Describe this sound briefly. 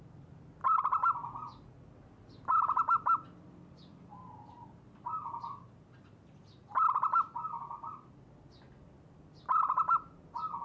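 Zebra dove (perkutut) cooing.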